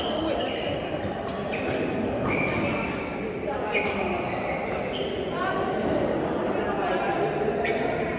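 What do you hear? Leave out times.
Badminton rackets striking a shuttlecock in a doubles rally.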